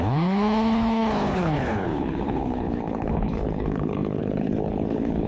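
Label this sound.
chainsaw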